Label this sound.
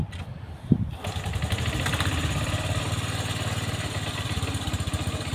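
motorcycle engine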